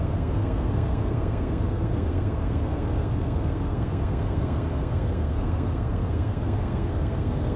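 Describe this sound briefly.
Cockpit sound of a 1948 Ercoupe 415-E in cruise flight: its Continental O-200 four-cylinder engine and propeller droning steadily, deepest in the low end, with no change in power.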